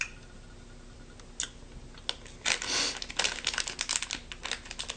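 A gummy-candy wrapper crinkling as it is handled, with a few scattered crackles at first and then a dense run of crinkling from about halfway through.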